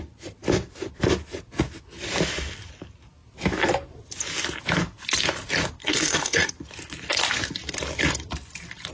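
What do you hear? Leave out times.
Hands squishing, pressing and stretching slime: a dense run of sticky clicks and crackles.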